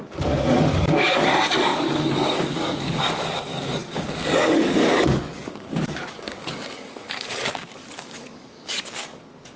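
A restored vintage Stanley hand plane taking one long pass along the edge of a board, its blade lifting a continuous shaving with an even scraping hiss for about five seconds. Lighter scrapes and a couple of clicks follow as the plane comes off the wood.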